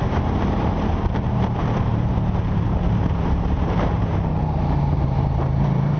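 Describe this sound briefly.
KTM 1290 Super Duke R's V-twin engine running under way at a fairly steady engine speed, with wind rushing over the microphone.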